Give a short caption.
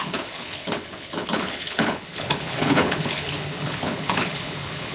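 Noodles and chopped cabbage sizzling steadily in a frying pan while being tossed with chopsticks, with frequent clicks and scrapes of the chopsticks against the pan.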